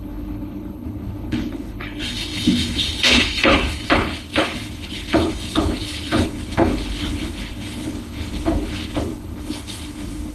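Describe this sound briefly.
Sponge scrubbing and wiping kitchen surfaces.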